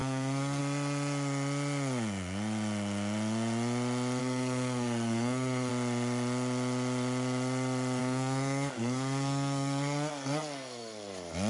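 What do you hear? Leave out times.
McCulloch Pro Mac 650 two-stroke chainsaw running with an ungoverned carburettor. It is revved in a few quick blips.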